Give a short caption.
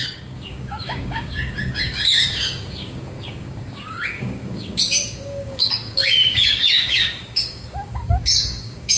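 Parrots chirping and squawking: short calls repeated in quick runs, with brief pauses between the runs.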